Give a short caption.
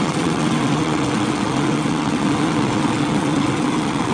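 Claas Lexion 570 combine harvester running steadily while cutting and threshing winter barley. Its engine and threshing machinery make a continuous, even hum with a held low tone.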